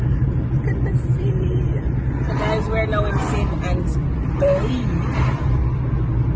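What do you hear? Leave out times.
Steady road and engine drone inside a moving car's cabin at highway speed. Faint, indistinct voices come and go over it.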